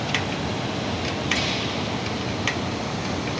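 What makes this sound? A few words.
industrial machinery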